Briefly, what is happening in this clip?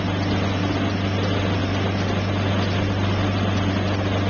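Motorboat engine running steadily under way, a constant low drone, mixed with the rushing of the churning wake behind the boat.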